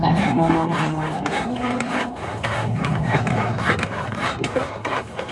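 Wooden frame saw cutting through a log, its blade rasping back and forth in a steady rhythm of about three strokes a second.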